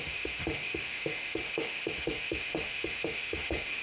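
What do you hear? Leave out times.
Wooden spatula knocking and scraping against a stainless steel bowl while stirring flour into a soft yeast dough.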